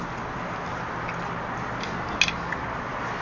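Steady outdoor street background: a noise of traffic with a constant low hum, and a single light click about two seconds in.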